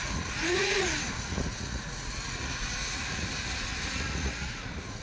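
Twin electric ducted fans of a radio-controlled Su-34 model jet whining on the ground as it taxis. The whine swells twice in the first second or so, then settles steady.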